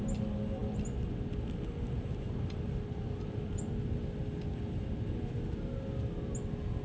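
Outdoor background of a steady low rumble, with a few short, high bird chirps scattered through it, four in all.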